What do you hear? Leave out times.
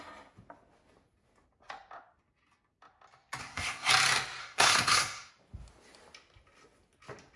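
Hand-work on a motorcycle frame: metal parts and fasteners clinking and scraping as a part is fitted.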